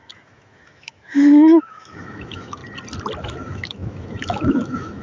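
Shallow seawater splashing and trickling around a hand as a small grouper is let go back into the sea, with scattered small ticks. About one and a half seconds in, a person gives a short hum.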